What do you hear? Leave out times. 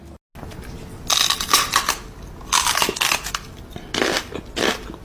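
Loud, wet smacking kisses from a man's lips pressed against a cat's face.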